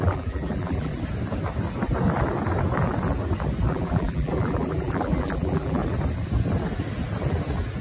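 Wind buffeting a phone's microphone outdoors, a steady low rumble.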